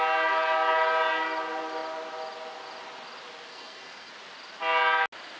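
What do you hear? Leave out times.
Air horn of LMCX 1821, an MLW RS18 diesel locomotive, on an approaching train.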